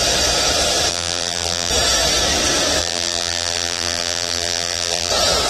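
Hot air gun blowing a steady hiss of hot air, shrinking heat-shrink tubing over a crimped battery-cable lug.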